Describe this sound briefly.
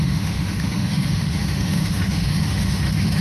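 Hot oil sizzling and bubbling steadily as pieces of karaage deep-fry in a pan. The sound shifts abruptly in tone a few times.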